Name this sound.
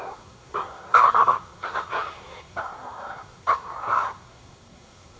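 ibis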